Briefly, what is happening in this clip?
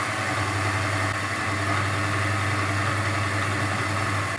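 Small manual benchtop milling machine running steadily with its spindle at about 480 rpm while a drill is fed down into a metal workpiece.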